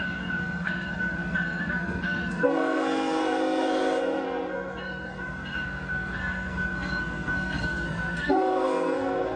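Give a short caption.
Union Pacific diesel freight locomotive sounding its air horn for grade crossings.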